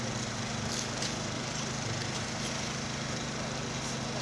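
An engine running steadily, giving a low even hum, over the faint background noise of an outdoor crowd.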